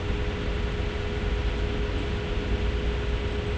Lithuania, Utena, strange industrial sound
biking through the forest Ive heard this industrial sound
5 November, 15:30